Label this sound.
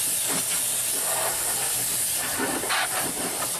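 air blow gun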